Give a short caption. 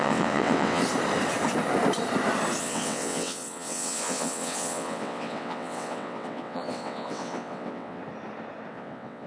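New Jersey Transit commuter train of double-deck MultiLevel coaches sounding its horn: one long blast.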